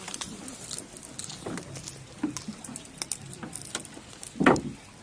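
Cast net being gathered and handled in a wooden boat: scattered light clicks and rustling from the mesh and its weights, with a single louder thump near the end.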